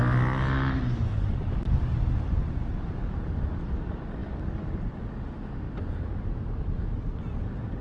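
Steady wind and road rumble from a road bike being ridden, heard from a handlebar-mounted camera. A motor vehicle's engine hum sits over it for about the first second, then fades out.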